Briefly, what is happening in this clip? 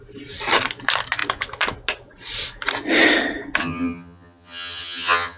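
Plastic MRE food packaging being handled: crinkling and tearing in a few short bursts, with scattered sharp clicks.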